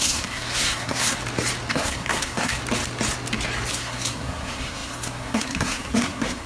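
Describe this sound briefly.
Kitchen cooking sounds: irregular light clicks and a few soft knocks of a spoon and pot, as soaked rice goes into a saucepan of water, over a steady low hum.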